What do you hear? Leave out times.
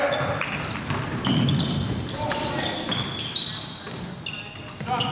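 A basketball bouncing on a hardwood gym floor during play, among players' voices calling out, with the echo of a large hall.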